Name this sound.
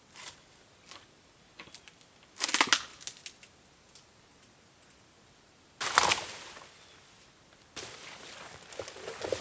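saw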